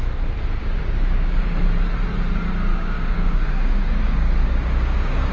Sec., Chang'an E. Rd., Taipei - walking
walking on the Road, Traffic Sound, Motorcycle Sound, Pedestrians on the road, Binaural recordings, Zoom H4n+ Soundman OKM II
Taipei City, Taiwan, 8 February 2014, ~15:00